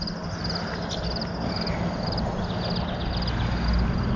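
A motor vehicle approaching on the road, its engine a low steady hum that grows slowly louder. A single sharp click near the end.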